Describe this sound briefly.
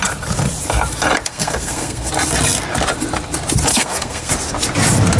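Hands working inside a car door's speaker opening: irregular rustling, clicks and light knocks of wiring and door-panel handling.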